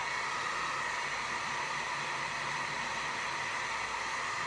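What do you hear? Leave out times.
Handheld hair dryer running steadily, blowing to dry a coat of white acrylic primer paint.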